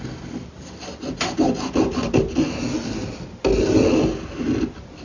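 A marking pencil scratching across fabric interfacing as pattern lines are drawn: a series of rasping strokes, the longest and loudest about three seconds in.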